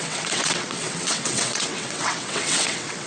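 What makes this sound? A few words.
plastic sleeve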